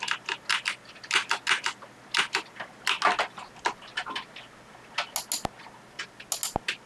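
Typing on a computer keyboard: quick runs of keystrokes with short pauses between them, thinning out to a few scattered clicks in the second half.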